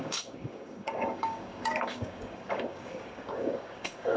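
Scattered light clinks and knocks of tableware against a plate, about half a dozen spread through, a few with a short ring.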